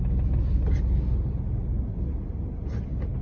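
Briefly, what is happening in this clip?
Steady low rumble of a car being driven slowly, heard from inside the cabin, with a few faint clicks.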